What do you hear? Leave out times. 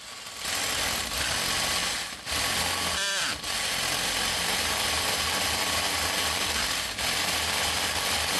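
Cordless drill driving a chainsaw attachment through a black birch branch.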